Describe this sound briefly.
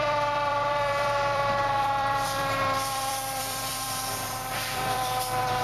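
A fire engine's mechanical siren winding down, one long wail that falls slowly and steadily in pitch, over diesel fire-engine engines idling.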